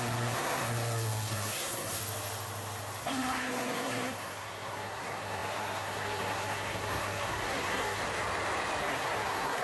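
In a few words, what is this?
train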